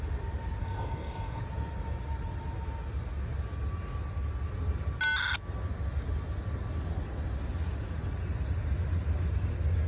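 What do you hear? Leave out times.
CSX freight train's container cars and boxcars rolling past with a steady low rumble.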